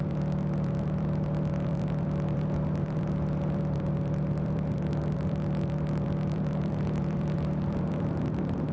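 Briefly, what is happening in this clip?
Buell XB9SX's air-cooled V-twin engine running at a steady cruise, with wind and road noise over it.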